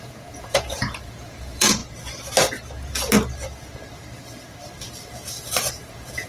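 Small makeup tools and containers being handled: a few faint, sharp clicks and taps, with three louder ones in quick succession about two to three and a half seconds in, then softer rustling near the end.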